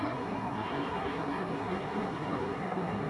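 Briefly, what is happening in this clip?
Distant T478.1 diesel locomotive approaching with its train.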